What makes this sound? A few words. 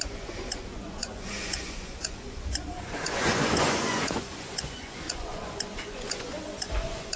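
clock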